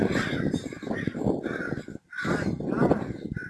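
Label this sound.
crow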